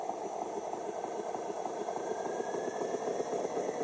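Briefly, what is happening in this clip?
Radio-controlled model truck running with a steady, rattling engine-like rumble.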